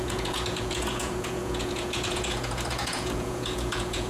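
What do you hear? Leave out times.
Rapid, irregular typing on a computer keyboard, keys clicking, over a steady low electrical hum.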